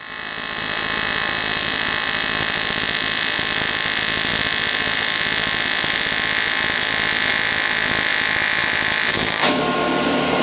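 AC TIG welding arc on aluminum: a steady buzzing hiss that grows louder over the first few seconds. The arc cuts out about nine and a half seconds in, leaving a quieter low hum.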